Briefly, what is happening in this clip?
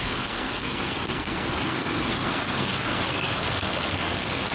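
Battered squid deep-frying in a stainless-steel fryer of hot oil.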